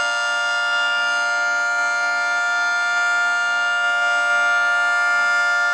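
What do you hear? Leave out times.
Federal Signal 3T22 three-tone outdoor warning siren sounding its steady alert signal: a loud, sustained chord that holds one pitch without rising or falling.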